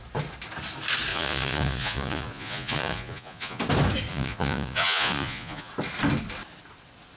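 A wooden kitchen cabinet with its doors removed is being worked up the school bus's entry steps, giving a string of hollow wooden knocks and scrapes. The loudest knocks come in the middle, and it goes quieter near the end.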